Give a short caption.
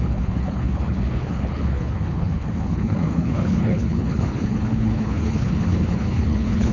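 Scattered sharp metallic clicks and clinks of license-plate screws, washers and a screwdriver being handled against a plate and bumper. They come over a steady low engine hum.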